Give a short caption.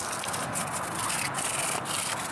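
A stiff brush scrubbing the oily deposits out of the ports of an intake manifold runner control plate, a steady scratchy rubbing with a few sharp clicks as the brush knocks against the metal.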